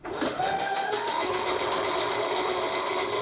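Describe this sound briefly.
Electric domestic sewing machine stitching in three runs.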